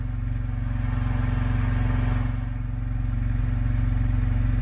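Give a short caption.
Engine aboard an outrigger fishing boat running with a steady, loud low drone. The sound dips briefly a few times.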